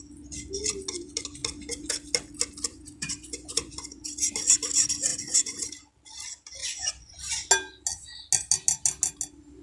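Wire balloon whisk beating a thin rice batter in a glass bowl: rapid clicking of the wires against the glass, with a short break about five and a half seconds in.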